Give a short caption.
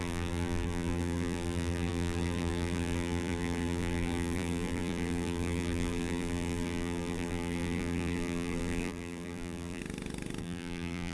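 Engine of a fire-brigade motor pump running steadily while pumping out floodwater.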